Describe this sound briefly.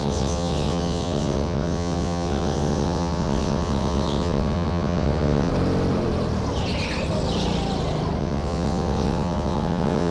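Go-kart engine running hard through a lap, its pitch rising and falling as it accelerates and slows for the corners, with a few brief high-pitched squeals.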